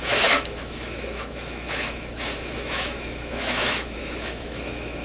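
Hands mixing crumbly flour-and-water dough in a bowl: soft scratchy rubbing and squishing in short bursts, about one a second.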